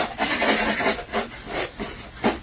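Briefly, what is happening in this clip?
Quick scratchy strokes of a drawing tool shading on sketchbook paper, in runs broken by two short pauses.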